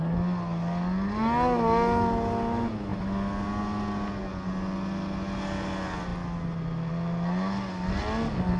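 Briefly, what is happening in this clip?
Snowmobile engine running under changing throttle.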